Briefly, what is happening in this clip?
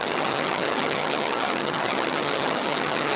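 Small creek rushing and babbling, a steady, unbroken sound of flowing water.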